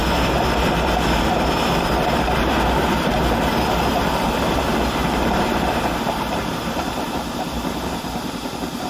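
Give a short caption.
Honda CB500X parallel-twin engine through a Mivv Suono aftermarket exhaust, accelerating hard from a stop. The note climbs in pitch.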